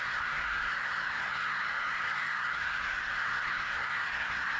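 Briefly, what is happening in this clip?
Diesel dump truck idling, a steady even noise with no clear pitch.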